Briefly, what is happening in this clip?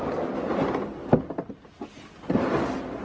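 Plastic sled loaded with firewood being dragged by a cord over packed snow and onto a concrete floor: a scraping rumble in a series of tugs, with short pauses between them.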